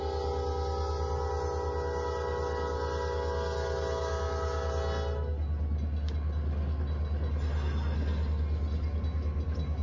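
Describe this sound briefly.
Diesel locomotive air horn sounding a short blast.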